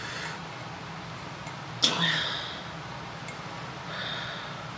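A person's short, sharp breaths blown out through pursed lips. The loudest comes suddenly about one and a half seconds in, with fainter hissing breaths around it. She is blowing to cool a mouth burning from extra-spicy noodles.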